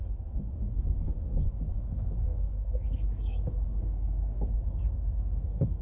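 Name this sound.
rumble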